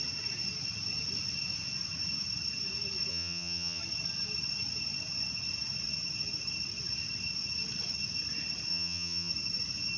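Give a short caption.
Insects trilling in one steady, unbroken high-pitched tone, over a low rumble.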